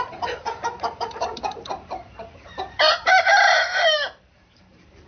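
Aseel game chickens clucking in a coop. About two and a half seconds in, a rooster crows once, a short crow of just over a second.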